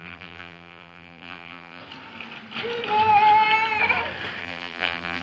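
A child's voice giving one long, high-pitched call lasting just over a second, about two and a half seconds in, over low background noise with a few light clicks.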